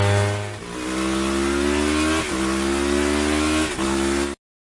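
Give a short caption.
Motorcycle engine accelerating hard through the gears, its pitch dipping briefly at each of four gear changes before climbing again.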